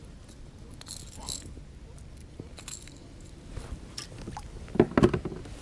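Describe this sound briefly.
Handling noises of a freshly caught bass in a kayak: scattered clicks and short rattles.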